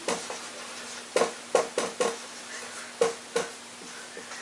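Dry-erase marker writing on a whiteboard: about seven short, quiet strokes, a few close together, as letters are written.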